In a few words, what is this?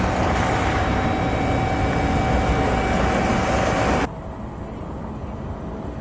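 tram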